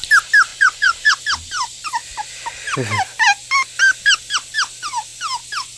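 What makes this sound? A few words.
puppy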